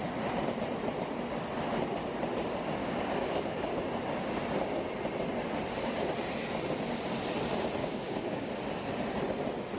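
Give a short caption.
N700A Shinkansen train running into the station past the platform. A steady, loud rumble of wheels and running gear carries on as the cars go by.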